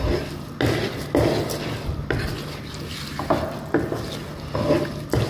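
Wooden spatula stirring whole brown lentils in a pan, scraping and knocking against the pan about eight times at uneven intervals, with a faint sizzle as the lentils roast in the spice masala before water is added.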